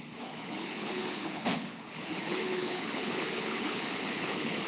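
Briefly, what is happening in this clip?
Front-loader garbage truck (Peterbilt 320 with a McNeilus Atlantic Series body) running steadily with a held machine tone.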